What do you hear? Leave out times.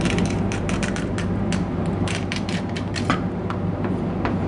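Kitchen knife filleting a skipjack tuna on a plastic cutting board, making irregular clusters of short sharp clicks and scrapes as the blade cuts along the backbone and meets the board. A steady low hum runs underneath.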